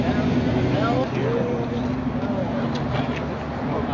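A car engine idling steadily, a low even hum, under the chatter of people talking nearby.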